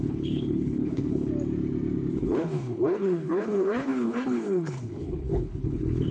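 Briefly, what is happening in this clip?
Kawasaki Ninja sport motorcycle idling steadily.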